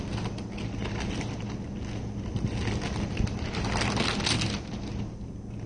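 Paper wrapper of a sterile glove pack being unfolded and flattened by hand: crinkling and rustling of paper, loudest about three and a half seconds in, then dying away about four and a half seconds in.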